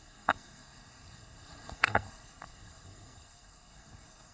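Insects, crickets among them, chirring steadily and faintly in high pitch, with two short sharp crackles about half a second and two seconds in.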